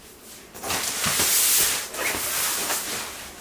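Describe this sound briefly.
Stiff white fabric storage boxes being handled and stacked: the fabric rustles and rubs in repeated bursts.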